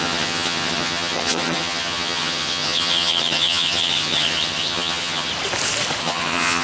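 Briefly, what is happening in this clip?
Outdoor countryside ambience: a steady hiss of air and foliage with a few faint clicks.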